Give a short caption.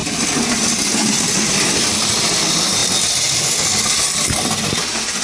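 OO gauge Mainline J72 0-6-0T model tank locomotive on a test run: its small electric motor whirring and its wheels running on the track, steady throughout with a few small clicks.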